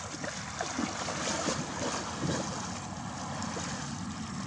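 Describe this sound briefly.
Shallow pond water splashing and sloshing as a woven bamboo fish-scoop basket is dragged and lifted through it by a wading person, over a steady low rumble. The splashing comes in several bouts.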